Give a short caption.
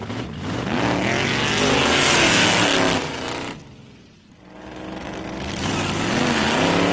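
1932 Ford gasser's Buick Nailhead V8 drag-racing.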